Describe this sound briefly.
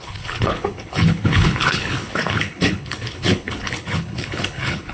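Clear slime with makeup mixed in, squished and stretched by hand: dense sticky crackling and clicking in three spells with short quiet pauses between.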